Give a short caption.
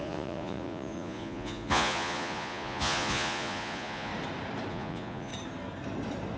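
Foundry pouring-line noise: steady machinery noise.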